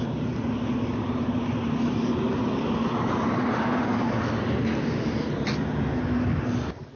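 Truck engine running with a steady low hum, swelling louder midway and dropping off sharply near the end.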